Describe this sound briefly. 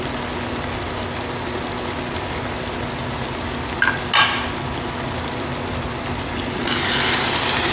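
A pan of picadillo, ground beef in tomato sauce, simmering and bubbling steadily, with a faint steady low hum underneath.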